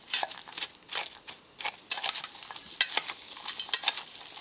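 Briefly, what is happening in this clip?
Metal spoon stirring and tossing a filling of diced apples, cranberries and crushed cornflakes in a stainless steel mixing bowl, with irregular clinks and scrapes of the spoon against the bowl.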